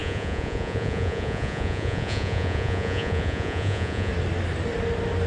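ZCU-30 diesel-electric locomotive with a Caterpillar engine approaching at speed at the head of a passenger express. It gives a steady low engine drone with a steady mid-pitched whine that comes and goes.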